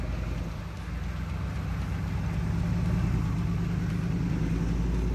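Chevy K5 Blazer's 6.2-litre turbo diesel V8 pulling the truck through deep snow, getting louder over the first few seconds as it comes close by.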